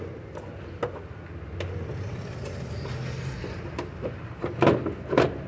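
A flat-bladed tool scraping and prying old sealant off the back of a generator's push-button switch in its panel: scattered sharp clicks, then a few louder scrapes about five seconds in, over a low steady hum.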